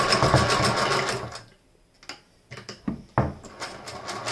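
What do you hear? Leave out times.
Singer 201K hand-crank sewing machine stitching.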